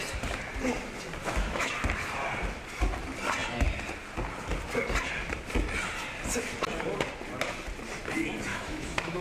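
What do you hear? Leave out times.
Indistinct chatter of many people in a reverberant hall, with frequent irregular thuds of bare feet stepping and stamping on dojo mats as karateka practise.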